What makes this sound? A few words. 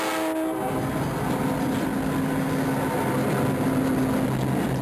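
diesel locomotive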